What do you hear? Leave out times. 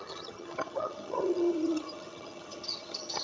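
Birds calling.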